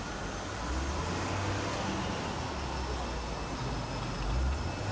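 Street traffic going by: a heavy vehicle's low engine rumble over tyre and road noise, getting louder about a second in and shifting pitch a few times.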